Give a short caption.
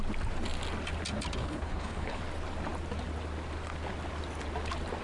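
Water sloshing and splashing beside a boat as a hooked smallmouth bass is fought to the side and landed: several short splashes.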